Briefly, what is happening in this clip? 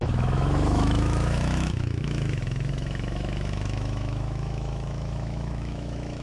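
Royal Enfield Hunter 350's single-cylinder engine running under way.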